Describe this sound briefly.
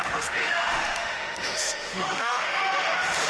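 Basketball bouncing on a hardwood gym court, with shoe squeaks and players' voices echoing in the hall.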